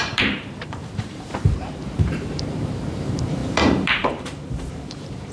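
Snooker balls clicking in a hushed arena: two pairs of sharp clicks, one just after the start and one about three and a half seconds in. Each pair is a cue tip striking the cue ball, then the cue ball hitting an object ball.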